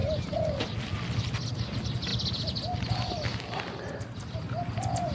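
Spotted doves cooing: short, low, arched coos in small groups, about three times. Scattered clicks and rustles run underneath, and there is a brief high buzz about halfway through.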